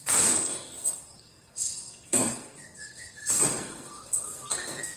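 Thin sheet-steel offcuts (20- and 18-gauge) being picked up and laid down on a workbench: about five sharp metallic clatters, the loudest near the start.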